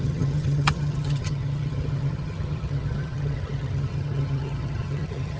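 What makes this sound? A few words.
minibus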